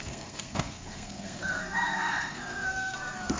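A rooster crows once, starting about one and a half seconds in and lasting about a second and a half. There are a few faint clicks and squelches from a hand working spice paste into raw meat in a steel bowl.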